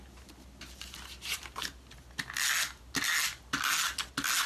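Snail tape-runner adhesive drawn across the back of a patterned-paper square in short strokes. A couple of light rubs come first, then four firm strokes about half a second apart from about two and a half seconds in.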